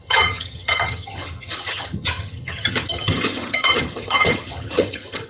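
Forks clinking and scraping on plates as people eat, with several sharp clinks of metal on dishes.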